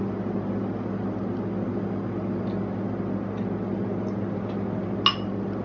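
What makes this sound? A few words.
spoon and bowl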